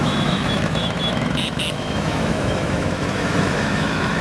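A procession of many Vespa scooters riding past, their small engines running together in a steady, dense drone. Two short high beeps sound a little before halfway.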